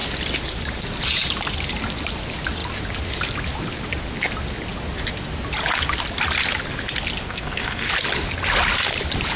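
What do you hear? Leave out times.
A cow moose and two calves moving about in a shallow marshy pond.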